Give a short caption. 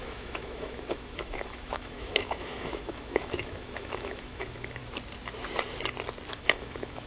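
Close-miked chewing of a bite of blueberry-pancake-wrapped sausage, with many small mouth clicks and smacks scattered throughout.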